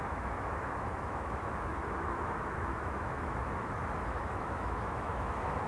Contención Island Day 20 outer southwest - Walking to the sounds of Contención Island Day 20 Sunday January 24th
The Drive Moor Place Woodlands Oaklands Avenue Oaklands Grandstand Road Town Moor High Street Moor Crescent The Drive
A mix of ash hawthorn and oak
A robin moves through
the dense branches of the hawthorns
A tit calls one carrion crow
Bright sunshine bounces off frosted grass.
A plane takes off
four miles away and clearly audible
Walkers climb the hill
up and more circumspectly down